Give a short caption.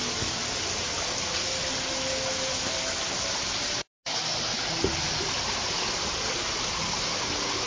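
Running water rushing steadily, with faint voices in the background.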